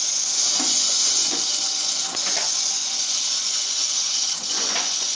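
Agarbatti (incense-stick) making machine running with a steady, even hiss.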